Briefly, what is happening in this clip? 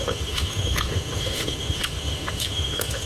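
A person eating a pork leg close to the microphone: wet chewing and irregular sharp lip smacks. A steady high-pitched tone runs underneath.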